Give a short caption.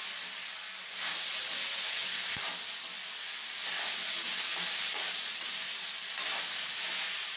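Chopped vegetables sizzling in hot oil in a metal kadai while a metal ladle stirs and tosses them, scraping and knocking against the pan.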